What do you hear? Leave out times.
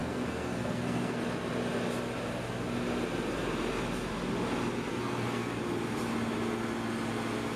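Old Mercedes-Benz diesel truck engine labouring up a grade under a heavy load: a loud, steady drone whose pitch shifts a few times as the truck comes up and passes.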